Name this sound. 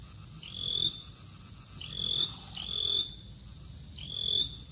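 animal call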